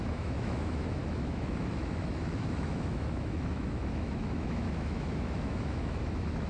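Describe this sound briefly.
Steady rush of airflow over a wing-mounted camera's microphone, with the low drone of the Cessna 172's engine and propeller underneath, unchanging throughout.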